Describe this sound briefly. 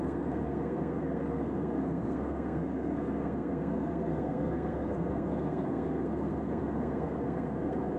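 Steady cabin noise of an Airbus A320 airliner in cruise, heard from a seat over the wing: the engines and rushing airflow make a constant low, dull rumble that does not change.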